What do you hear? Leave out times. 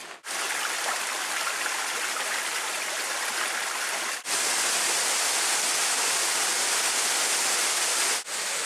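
Steady rushing of a small waterfall.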